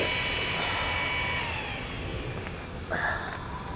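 A steady mechanical whine of several high tones over a low rumble, dropping slightly in pitch about one and a half seconds in and then fading. A brief noisy sound comes about three seconds in.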